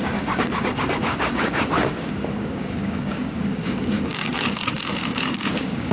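A cloth scrubbing over a leather car seat wet with soapy water, in quick rhythmic back-and-forth strokes. The strokes turn brighter and hissier for a second or two near the end.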